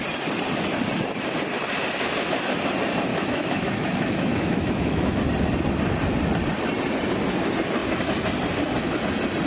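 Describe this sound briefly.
Freight cars of a BNSF manifest train rolling past, a steady noise of steel wheels on rail.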